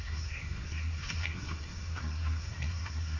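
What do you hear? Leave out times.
Domestic cat chewing small boiled fish in a stainless steel bowl of fish broth.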